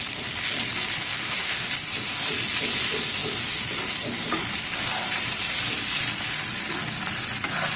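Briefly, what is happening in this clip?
Fusilli pasta and vegetables sizzling steadily in a hot black kadai while being stirred with a steel spoon, with light scraping against the pan.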